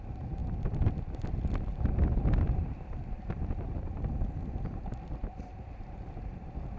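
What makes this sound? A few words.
wind noise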